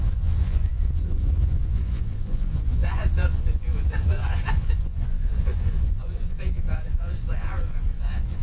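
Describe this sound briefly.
A bus engine and road noise, a heavy low rumble that swells and eases, heard from inside the moving bus. Indistinct passenger voices come and go over it.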